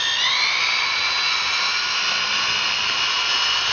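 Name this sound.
electric drill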